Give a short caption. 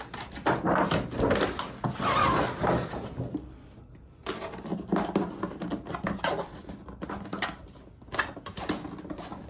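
A stiff paper shopping bag and a cardboard gift box being handled and opened: irregular rustling and scraping with a few sharp clicks and knocks.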